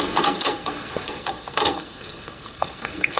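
A DVI-to-HDMI adapter being pushed onto a graphics card's DVI port: a string of irregular small clicks and scrapes, the sharpest right at the start.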